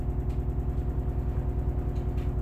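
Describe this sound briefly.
LG direct-drive front-loading washing machine running a wash.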